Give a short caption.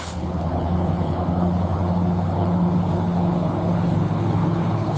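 NJ Transit diesel locomotive-hauled commuter train approaching.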